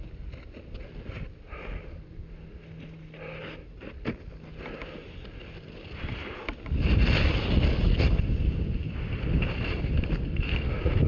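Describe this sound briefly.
Wind buffeting a helmet-mounted camera's microphone during a downhill run on a groomed snow slope, with the hiss and scrape of sliding on snow.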